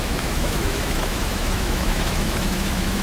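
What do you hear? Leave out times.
Steady heavy rain with low rolls of thunder. A few louder crackling surges come through.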